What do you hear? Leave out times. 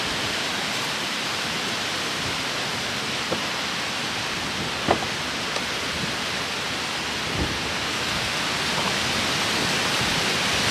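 Wind blowing across the microphone: a steady hiss.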